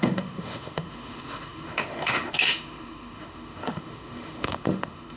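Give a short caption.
Flood-protection float microswitch in a DEFY dishwasher's base clicking, with plastic knocks, as the float is pushed up and let drop by hand: a string of sharp, irregular clicks. This is the switch that water under the float holds on, keeping the drain pump running.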